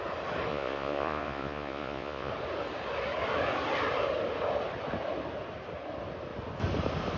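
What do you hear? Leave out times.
The turbojet engines of a formation of Snowbirds CT-114 Tutor jets at takeoff power during their takeoff run.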